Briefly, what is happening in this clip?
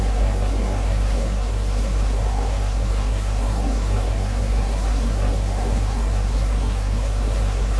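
Steady electrical mains hum with a light hiss, running unchanged throughout; faint wavering background sounds come and go beneath it.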